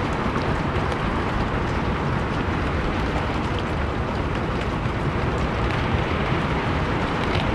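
Steady, quiet rain falling, with small drop ticks scattered through it.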